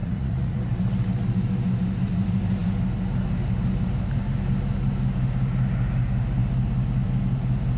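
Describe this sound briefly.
1987 GMC 1500 pickup's engine idling steadily, heard from inside the cab, with a steady low hum.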